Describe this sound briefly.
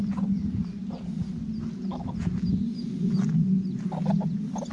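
Domestic hens clucking low and continuously to ducklings they have adopted.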